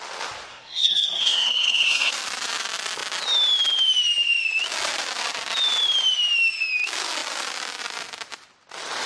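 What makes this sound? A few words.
fireworks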